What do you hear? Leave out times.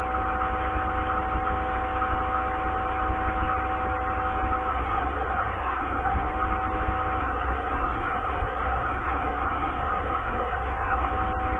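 Steady electrical hum: several held tones over a low rumble, unchanging.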